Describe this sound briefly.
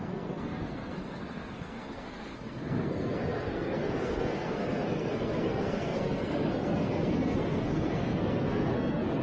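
Storm surf from a rough sea breaking on the shore, mixed with strong wind buffeting the microphone.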